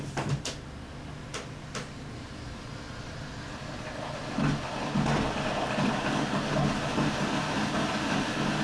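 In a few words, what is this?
household noise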